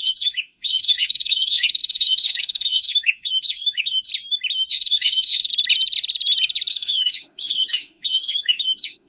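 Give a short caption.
Prenjak, small warbler-like songbirds, chattering noisily: a dense, agitated run of rapid, repeated high chirps with only brief pauses.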